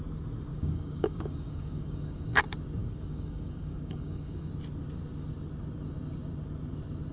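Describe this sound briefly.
A steady low machine hum.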